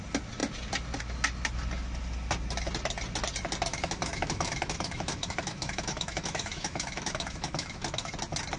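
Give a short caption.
A steel spoon clinking and scraping rapidly against a small steel vessel as a filling is mixed, many quick clinks throughout, over a low steady rumble.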